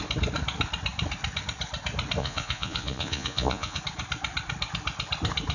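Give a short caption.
Diesel engine running steadily with a fast, even beat while it drives a water pump, over the rushing of water pouring from the outlet pipe. A few louder low thumps stand out now and then.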